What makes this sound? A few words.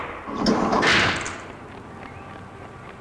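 door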